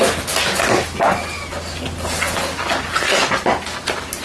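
Pages of a paperback graphic novel being leafed through and handled: a series of brief papery rustles and soft taps.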